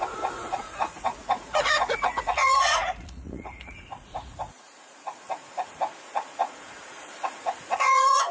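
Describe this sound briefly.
Flock of chickens clucking in quick, steady runs.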